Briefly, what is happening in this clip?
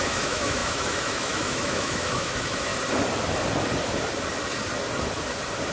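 J94 0-6-0 saddle-tank steam locomotive running slowly away into a tunnel.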